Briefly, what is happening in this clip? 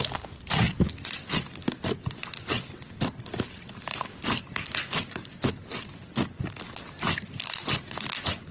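Thick white clay slime with yellow clay being kneaded and stretched by hand.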